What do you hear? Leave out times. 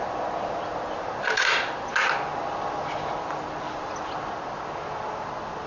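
.22 LR rifle shots.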